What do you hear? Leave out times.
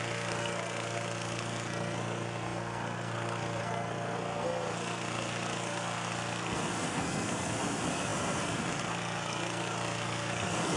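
Hot-air balloon inflator fan running steadily on its small engine, blowing air into the envelope.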